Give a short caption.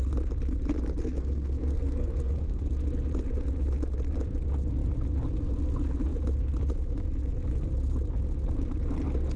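E-mountain bike rolling over a gravel track: a steady low rumble of wind buffeting the action-camera microphone, with tyres crunching and the bike rattling over loose stones in many small knocks.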